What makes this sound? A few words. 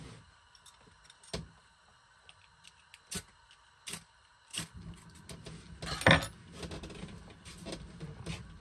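handling noise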